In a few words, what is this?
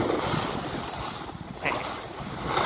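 wind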